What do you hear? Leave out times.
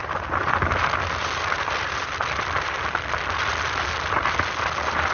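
Riding noise from a moving motorbike: steady wind rush on the microphone over the bike's engine and road noise.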